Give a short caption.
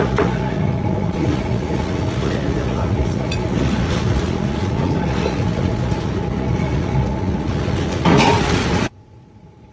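Chef's knife chopping fresh herbs on a plastic cutting board.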